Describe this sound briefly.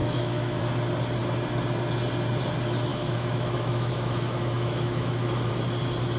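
Steady low electric hum with a light hiss from running reef-aquarium equipment such as the water pumps.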